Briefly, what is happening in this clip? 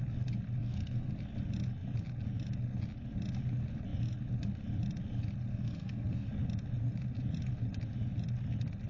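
Mountain bike rolling fast over block paving, heard from a handlebar-mounted action camera: a steady low rumble of tyres and wind on the microphone, with frequent small clicks and rattles from the bike.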